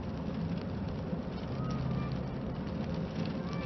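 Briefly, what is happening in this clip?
Raindrops pattering on a car's windscreen and body over the steady low rumble of the car moving on a wet road, heard from inside the cabin.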